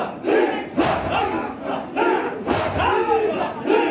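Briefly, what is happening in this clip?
A crowd of men performing matam.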